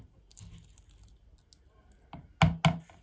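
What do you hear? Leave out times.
A metal spoon stirring thick rye and wholegrain sourdough starter in a bowl.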